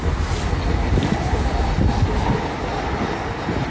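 Wind buffeting the microphone: a low, rumbling noise that swells in a stronger gust about two seconds in.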